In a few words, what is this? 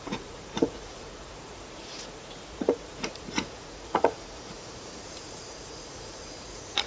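hand tool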